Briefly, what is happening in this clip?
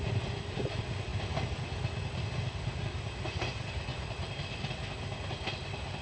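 JR East 719 series electric train pulling away along the track, its low rumble slowly fading as it recedes.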